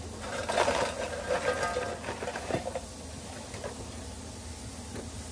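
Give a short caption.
Fries tipped from a stainless steel bowl into a paper-lined serving basket.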